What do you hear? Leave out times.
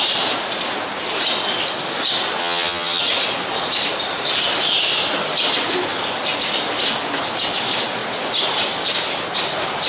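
Birds chirping over and over.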